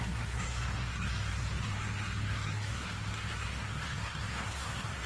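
Steady low hum with an even hiss over it, with no sharp strikes or shots.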